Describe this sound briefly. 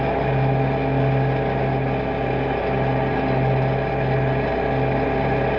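Dixie Chopper zero-turn mower's engine running steadily with an even throb.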